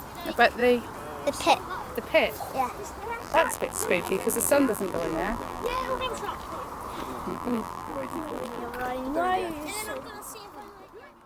Efford Walk Two: Elephants graveyard is spooky - Elephants graveyard is spooky
UK, 24 September 2010, 16:56